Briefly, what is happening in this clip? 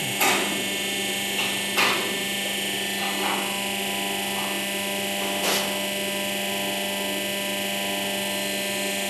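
Steady electrical hum from an areca-leaf spoon press machine, with light clicks and knocks scattered irregularly through it as the pressed spoons are handled.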